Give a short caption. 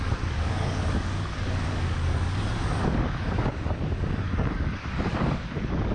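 Motorcycle on the move in traffic: the engine runs under heavy wind noise on the microphone, with steady road and traffic noise.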